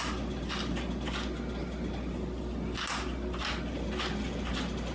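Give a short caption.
Pepper mill grinding peppercorns, twisted by hand in short strokes.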